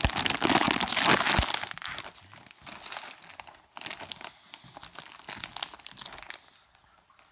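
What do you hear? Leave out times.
Close rustling and crinkling of the phone being handled, its microphone rubbing against fabric.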